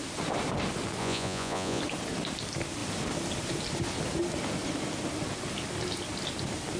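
Saucy pasta casserole mixture sliding out of a skillet and dropping into a metal baking pan: faint, soft wet squelches with a couple of light clicks.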